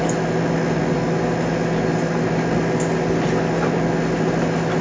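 A steady low hum over a constant background hiss, with a couple of faint light ticks.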